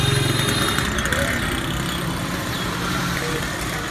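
Busy market street traffic: motor vehicle engines running close by, with people talking in the background. A low engine hum is loudest in the first second.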